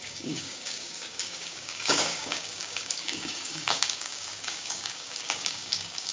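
Coated fish pieces deep-frying in hot oil in a wok: a steady sizzle dotted with sharp crackles and pops. It drops out abruptly for a moment near the end.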